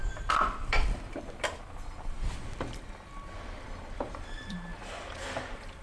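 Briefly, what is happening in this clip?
A wooden spatula knocking and scraping against the inside of a metal pressure cooker while stirring boiled pork leg in broth.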